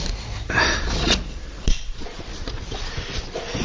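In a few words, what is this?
clothing rustle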